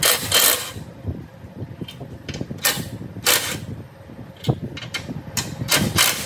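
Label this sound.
rooster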